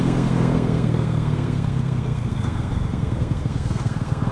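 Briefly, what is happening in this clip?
Single-cylinder four-stroke engine of a 2021 Boom Vader mini bike, fitted with a 141cc big bore kit and Nibbi carburettor, running under way.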